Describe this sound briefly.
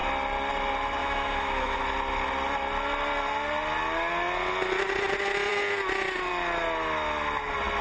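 Sport motorcycle engine at track speed, heard from a camera on its tail over low wind noise. The revs hold steady, rise.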